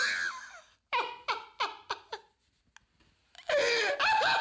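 A man laughing hard and high-pitched: a loud burst, then a run of short laughing pulses that fade out, a second's pause, and loud laughter again near the end.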